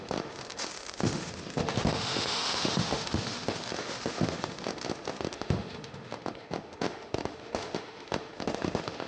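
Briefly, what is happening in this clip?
Fireworks going off in a dense, irregular barrage of sharp bangs and pops.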